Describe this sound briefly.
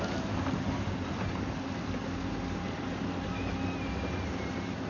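Heavy diesel machinery running steadily.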